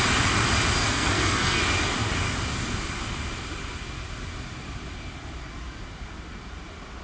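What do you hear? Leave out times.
Airbus A320-214's CFM56 jet engines spooling up to take-off thrust.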